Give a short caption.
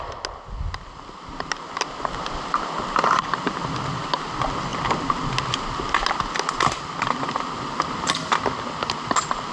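Gunfire.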